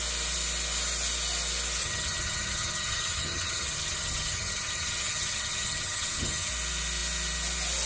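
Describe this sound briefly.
Electric motor of a bench belt sander running steadily, a continuous machine whine with constant loudness throughout.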